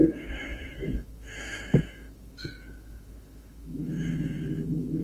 Sound effects > Animals
ANMLDog-Samsung Galaxy Smartphone, CU Aggessive Dog Barks, Snarls, Inside Window Nicholas Judy TDC
Aggressive dog barks and snarls outside a window at interior perspective. Performed by Brionna's dog, Avery.